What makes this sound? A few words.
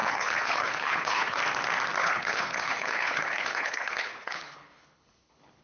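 applause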